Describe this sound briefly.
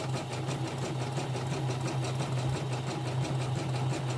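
Elnoss portable embroidery machine stitching a design: a fast, even run of needle strokes over a steady low hum.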